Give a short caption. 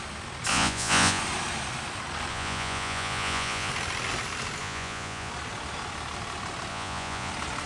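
A rat rod's large turbocharged engine runs as the car rolls slowly past.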